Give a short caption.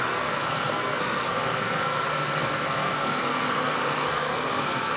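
Lobster boat's engine running steadily, with a few sharp knocks as the wire lobster traps are handled on deck.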